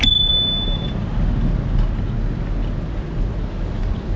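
A bicycle bell rings once just after the start, a single ding that rings on for just under a second. Under it runs the steady low rumble of wind and road noise from the moving bike.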